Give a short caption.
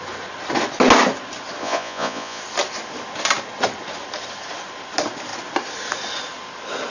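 Scattered plastic clicks and knocks as a strap clip is worked by hand against a Stihl backpack blower's plastic frame.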